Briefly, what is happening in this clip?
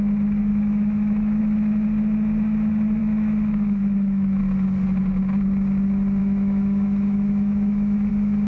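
Motorcycle engine running at a steady cruising speed, recorded from on the bike.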